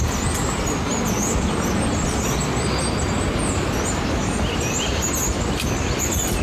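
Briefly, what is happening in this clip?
Small birds chirping repeatedly in short high calls over a steady low outdoor rumble.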